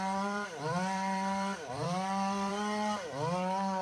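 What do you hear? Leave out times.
Two-stroke chainsaw running at high revs while cutting through a large tree trunk.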